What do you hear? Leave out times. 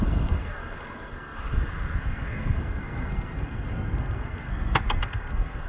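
Wind buffeting the microphone over the rumble of a Suzuki DR-Z400SM supermoto rolling as it is push-started, its engine not catching.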